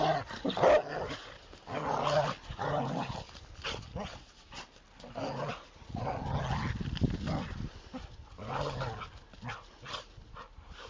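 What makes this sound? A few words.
dog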